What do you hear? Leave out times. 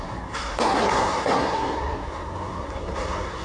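Tennis ball bouncing on a clay court and struck by racket strings: about a dozen sharp knocks at irregular intervals, each with a short echo from a large indoor hall.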